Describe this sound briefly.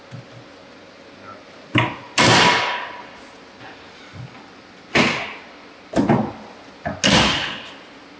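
Hollow knocks and clunks of a Tesla Model S's plastic front-trunk tub being pried and unclipped, a string of sharp separate strikes, several of them loud.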